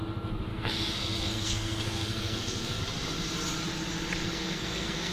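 JCB tandem road roller's diesel engine running steadily as it works a crushed-stone road base, a low mechanical hum with a few steady tones. Its low hum shifts to a higher pitch a little before three and a half seconds in.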